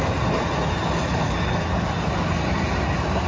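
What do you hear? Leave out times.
Kinki Sharyo light rail train running past on street track.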